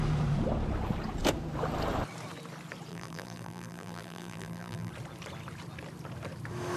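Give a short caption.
Tiller-steered 50 hp outboard motor running the boat across open water, with wind on the microphone.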